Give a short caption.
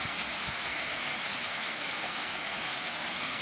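Small waterfall pouring and dripping over a rock ledge hung with icicles: a steady, faint splashing hiss of water.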